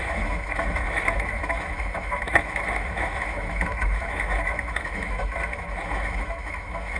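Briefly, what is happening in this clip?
Wind buffeting the GoPro microphone over the rush of water past the hulls of a NACRA F18 catamaran sailing fast, with spray hissing off the bows. The noise swells and eases unevenly in gusts.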